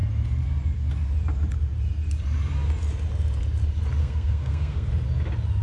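4x4 competition truck's engine running steadily at low revs: a constant low rumble.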